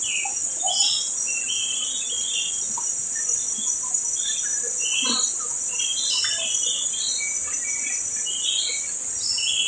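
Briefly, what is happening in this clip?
Tropical forest ambience: a steady high insect drone with many short bird chirps scattered throughout.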